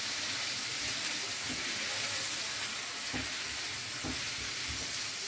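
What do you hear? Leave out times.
Sliced onions sizzling steadily in hot oil in a wok, stirred and scraped with a spatula.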